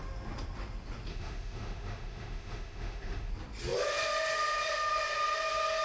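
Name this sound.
steam whistle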